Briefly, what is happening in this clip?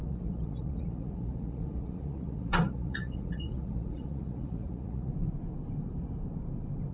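Steady low hum of background room noise, with faint clicks and scrapes of a spoon against a pot and skillet as cooked rice is scooped into the pan.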